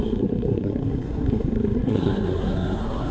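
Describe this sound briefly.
Honda Ruckus scooter's 49cc single-cylinder four-stroke engine running steadily at riding speed on a gravel road, heard from on board.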